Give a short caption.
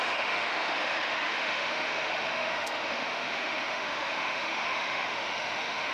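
Airbus A330-243 airliner landing: the steady, loud noise of its Rolls-Royce Trent 772B turbofans on final approach, through touchdown and the rollout along the runway.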